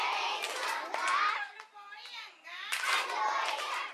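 A group of young children talking and calling out excitedly, with sharp hand claps as they clap palms with one another in a hand-clapping game.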